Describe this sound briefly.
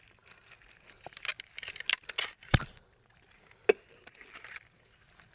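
Irregular sharp clicks, taps and rustles as a mud crab is handled in a hand net on wet mud at its burrow.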